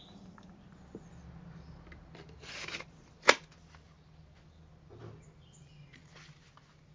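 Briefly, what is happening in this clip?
Sharp plastic clicks and snaps from a Kydex knife sheath being handled.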